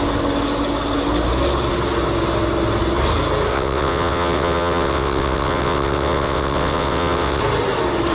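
Truck-mounted crane's engine running steadily while the boom is worked, its pitch stepping up twice and dropping back about eight seconds in. Two brief clinks, about three and eight seconds in.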